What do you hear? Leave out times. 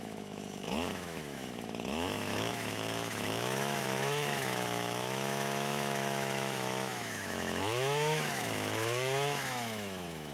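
Homemade chainsaw, a small two-stroke brush-cutter engine driving a chain saw bar through an angle-grinder gear head, cutting saplings. The engine pitch swings up and back down over and over as it is throttled and the chain bites into the wood.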